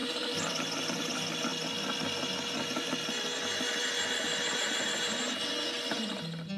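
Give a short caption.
KitchenAid Classic Plus stand mixer running, its motor whirring steadily as the dough hook kneads bread dough in the steel bowl.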